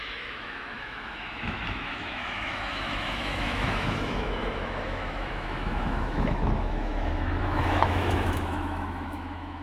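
A motor vehicle passing close by. Its noise builds over several seconds, with a steady low engine hum joining near the end, and it cuts off suddenly just before the end.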